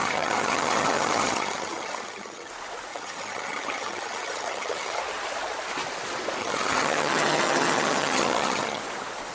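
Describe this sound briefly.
Ocean surf washing onto a beach.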